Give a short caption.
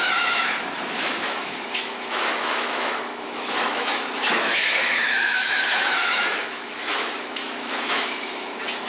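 Mitchum-Schaefer diamond-weave semi-automatic wire weaving loom running: a steady mechanical clatter and hum.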